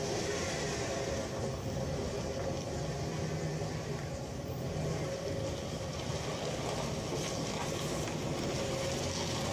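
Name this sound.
truck engine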